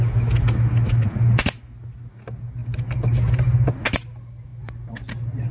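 Pneumatic brad nailer firing brads into a wooden frame: one sharp shot about one and a half seconds in and two quick shots a little past the middle, with lighter clicks between them over a steady low hum.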